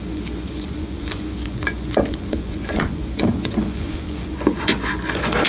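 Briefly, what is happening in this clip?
Hands kneading and stretching glossy slime, giving sharp clicking pops as air pockets burst.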